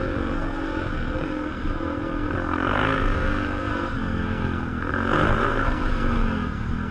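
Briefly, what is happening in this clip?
Enduro motorcycle engine running while riding, its pitch rising and falling with the throttle.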